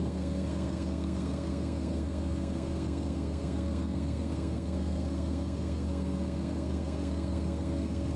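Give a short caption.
Rotax 912 four-cylinder engine and propeller of an Aquila A210 light aircraft droning steadily in flight, heard inside the cockpit.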